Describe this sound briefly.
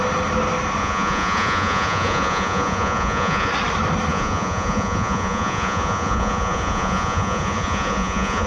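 Motorcycle ridden steadily through traffic: the engine running under a dense, even rumble of road and wind noise at the onboard microphone.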